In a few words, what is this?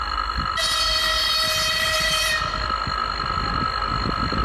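diesel locomotive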